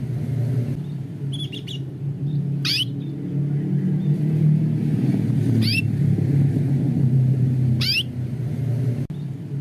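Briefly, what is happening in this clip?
Canary giving repeated 'cuit' call notes.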